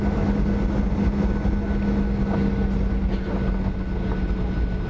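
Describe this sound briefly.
Boeing 737-800's CFM56-7B jet engines running at low taxi power, heard from inside the cabin over the wing: a steady hum over a smooth rush of noise.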